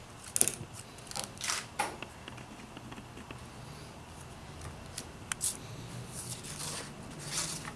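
Scattered short rustles, clicks and scrapes of things being handled on a desk: the cards of a Rolodex card file and loose sheets of paper being moved.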